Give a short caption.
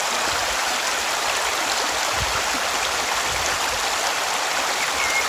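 Shallow stream running steadily over a stony, pebbly bed.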